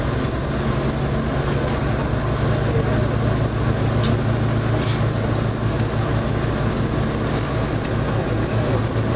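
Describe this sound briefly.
Diesel railcar running steadily along the track, heard from the driver's cab: a constant low engine hum under the rolling noise of the wheels on the rails.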